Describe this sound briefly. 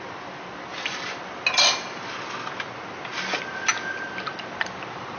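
A ladle clinking against bowls as pig's blood and broth are ladled out to make blood pudding.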